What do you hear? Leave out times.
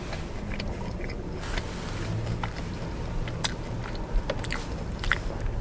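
A person chewing crispy fried chicken nuggets close to the microphone, with many sharp crunches spread through the chewing.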